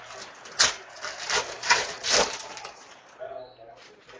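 Football trading cards being handled by hand: a run of papery swishes as cards are slid off a pack and dropped onto a stack, with a sharp click about half a second in.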